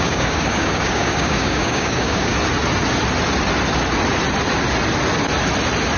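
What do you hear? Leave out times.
Waterfall cascades rushing over rocks into a river pool.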